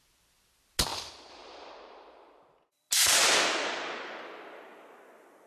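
.243 hunting rifle fired twice, about two seconds apart. Each sharp report is followed by a rolling echo that fades over a second or two, and the second shot's echo runs longer.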